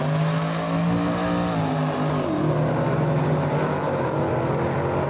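Two Dodge muscle cars, a black Challenger and a white Charger, launching off a drag strip's starting line and accelerating hard at full throttle. The engine note climbs, dips briefly about one and a half seconds in, then pulls on.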